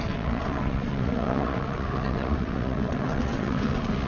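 Steady low rumble of a river tour boat under way, with wind noise on the open deck and faint voices of other passengers in the background.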